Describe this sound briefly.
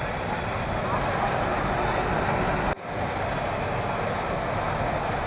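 Crowd of onlookers talking and shouting over steady street noise.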